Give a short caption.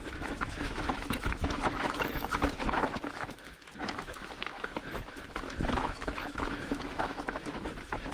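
Mountain bike riding over rough singletrack.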